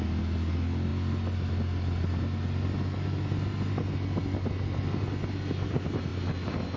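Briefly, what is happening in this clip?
Side-by-side UTV engine running as the machine drives along a rough dirt road.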